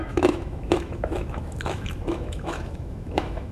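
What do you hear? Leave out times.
Chewing and mouth smacks of noodles and fried tofu, with a wooden spoon scraping and tapping against a plate. Many short, irregular clicks throughout.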